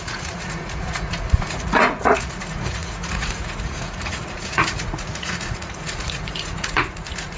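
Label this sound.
kitchen utensils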